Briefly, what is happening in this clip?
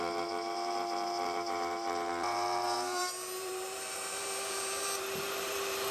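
Router in a homemade router table running with a steady high whine as a T-slot cutter mills a groove in a beech board.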